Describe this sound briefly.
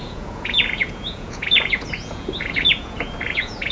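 Tailorbird (Orthotomus sepium) calling in a cage.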